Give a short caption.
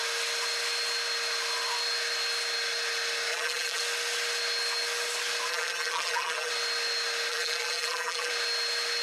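Large wet/dry shop vacuum running loud and steady.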